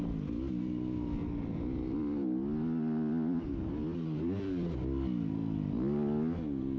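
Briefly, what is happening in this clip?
Yamaha 250 motocross bike's engine being ridden hard on a dirt track, revving up and down over and over with the throttle and gear changes.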